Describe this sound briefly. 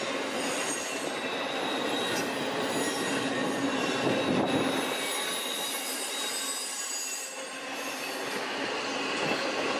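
Double-stack intermodal container well cars rolling past close by, their steel wheels running on the rails with a loud, continuous rolling noise. Thin high-pitched wheel squeal comes and goes over it.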